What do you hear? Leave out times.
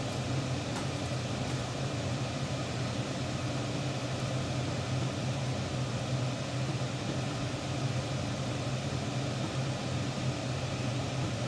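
A steady low mechanical hum, like a kitchen appliance's fan, over the bubbling of tinola chicken and chayote soup at a rolling boil in a deep pan.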